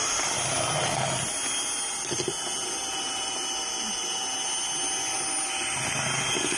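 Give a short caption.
Electric hand mixer running with a steady motor whine, its beaters whipping egg whites into meringue in a plastic bowl.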